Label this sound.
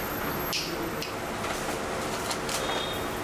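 machinery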